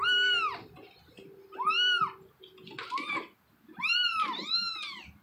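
Cats meowing: about four short calls that rise and fall in pitch, with two calls overlapping near the end.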